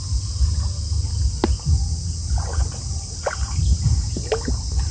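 A macaque paddling and splashing as it swims through river water, set against a steady high drone of insects.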